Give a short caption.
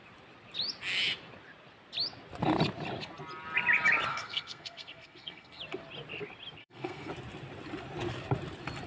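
Small birds chirping in short calls and quick trills on and off, over a crackle of rustling dry grass and leaves.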